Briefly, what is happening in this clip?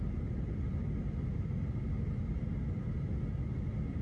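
Cabin noise of a Boeing 737-800 on final approach, heard from a window seat beside its CFM56 engine: a loud, steady rumble of engine and airflow with a held whine from the engine.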